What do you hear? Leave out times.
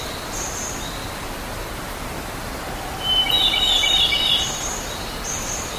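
Wild songbirds singing.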